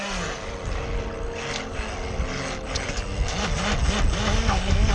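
Electric motor of a Pro Boat 17-inch Lucas Oil RC speedboat running under throttle, its pitch rising and falling as the throttle is worked, over a low rumble that grows louder toward the end.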